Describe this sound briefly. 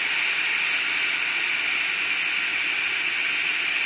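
Log push table saw's large circular blade running and cutting through a round log as it is fed on the sliding carriage.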